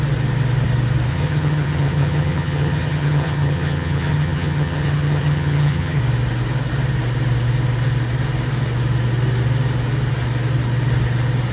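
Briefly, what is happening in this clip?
Graphite pencil scratching across paper in short, repeated sketching strokes, over a steady low hum.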